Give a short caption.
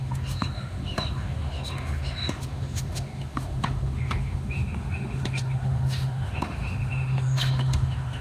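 Tennis ball rally.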